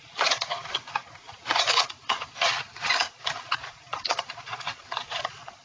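Thin plastic packaging crinkling and rustling as it is handled and opened, in short irregular bursts.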